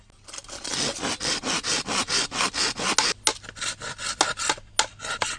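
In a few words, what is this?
scraping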